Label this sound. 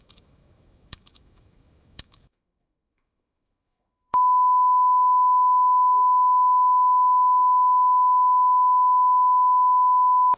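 beep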